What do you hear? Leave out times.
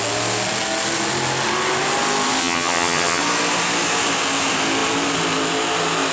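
Supercharged engine of a 6,200 lb 2WD super modified pulling truck running at full throttle as it drags the weight sled down the track, loud throughout, its pitch climbing gradually.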